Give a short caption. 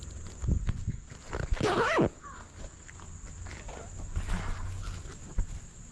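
Camera handling and rustling as a man climbs into a rope hammock, with wind-like rumble on the microphone and small knocks.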